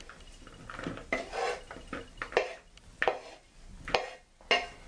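A utensil scraping cooked ground beef off a plate into a mixing bowl: a run of irregular scrapes and knocks against the dishes.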